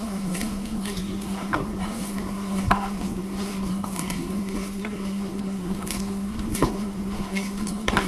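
Gloved hands squeezing and kneading warm mashed green plantain with grated cheese into balls: soft squishing and crackling of the disposable gloves and dough, with scattered small clicks. A steady low hum runs underneath.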